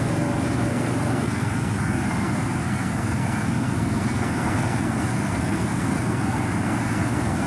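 A tractor pulling a propane flame-weeding boom: the engine runs with a steady low hum under a constant rushing noise, with no change throughout.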